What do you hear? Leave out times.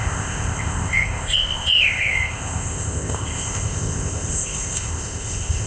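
Insects keep up a steady high-pitched chorus.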